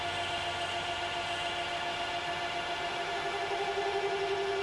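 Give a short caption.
Metal lathe running under automatic feed, the cutting tool moving into a metal piston workpiece.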